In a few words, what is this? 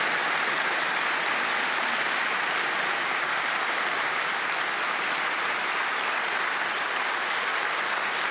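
applause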